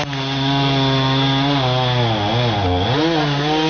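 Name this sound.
chainsaw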